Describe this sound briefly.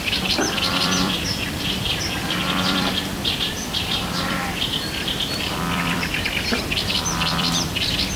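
American bullfrog calling.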